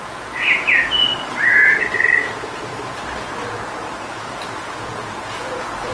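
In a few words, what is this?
bird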